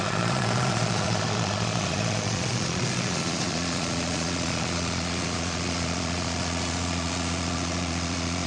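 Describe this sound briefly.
Tractor engine running at a steady speed, driving a mounted road sweeper whose rotating brushes sweep the floor.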